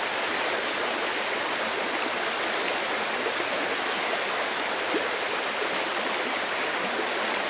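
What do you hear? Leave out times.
Steady rush of a small mountain stream flowing over rocks.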